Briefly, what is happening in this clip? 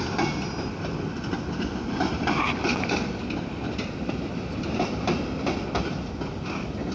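Freight train cars (boxcars and covered hoppers) rolling past with a steady rumble, their steel wheels clacking over the rail joints in an irregular run of clicks.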